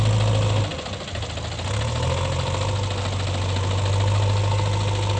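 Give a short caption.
Diesel engines of a JCB backhoe loader and a Mahindra 275 DI tractor running steadily.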